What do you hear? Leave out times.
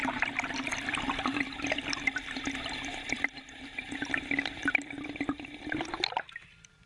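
Electric trolling motor on a kayak, heard underwater: a steady propeller hum that edges slightly higher in pitch, over a dense crackle of bubbles and rushing water.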